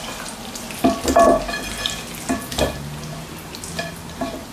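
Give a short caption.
Raw chicken drumsticks coated in olive oil and spices being mixed by gloved hands in a ceramic bowl.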